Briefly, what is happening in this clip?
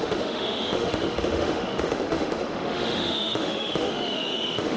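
Professional firework display going off continuously: a dense barrage of bangs and crackling.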